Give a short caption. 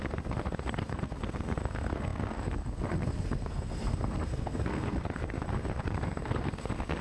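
Hexacopter drone's rotors running steadily, picked up by the GoPro microphones mounted on it, with heavy wind buffeting and a thin, steady high whine.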